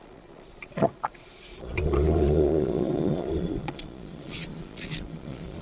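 Car engine and road noise rising sharply about two seconds in as the car pulls away from a stop and accelerates, after a quiet idle. Two brief sharp sounds come just before it, about a second in.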